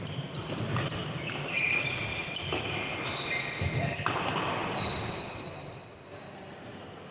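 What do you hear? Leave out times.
Badminton doubles play: rackets striking the shuttlecock and shoes squeaking in short high chirps on the court mat, echoing in a large hall.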